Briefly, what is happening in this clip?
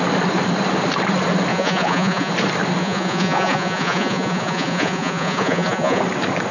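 Rushing water of a shallow rocky forest stream, a steady noise that grows slightly fainter, with scattered short knocks and crackles throughout.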